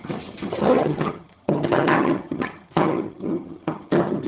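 Cardboard shipping box being pulled open and the foam-wrapped inner box handled: rustling, scraping and tearing of cardboard and wrapping, in several bursts with a brief pause about one and a half seconds in.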